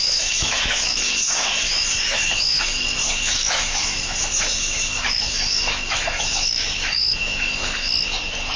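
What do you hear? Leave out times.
Night insects chirping.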